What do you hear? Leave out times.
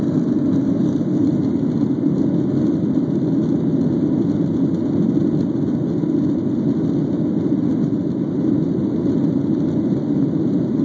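Cabin noise of a Boeing 737's CFM56 jet engines, heard over the wing as the airliner rolls along the runway for takeoff: a steady low rumble that holds even throughout.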